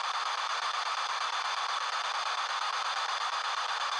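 P-SB7 spirit box radio sweeping rapidly through stations, giving a loud, steady hiss of static with a fast choppy flutter, played through an external speaker.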